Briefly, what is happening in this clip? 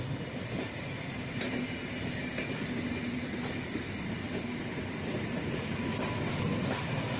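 SNCF TER passenger train rolling past, its wheels clacking over the rail joints over a steady rumble and a low hum. The sound grows louder.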